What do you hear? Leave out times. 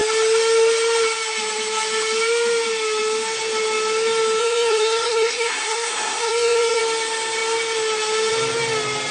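Makita random orbital sander running on wood with a steady whine.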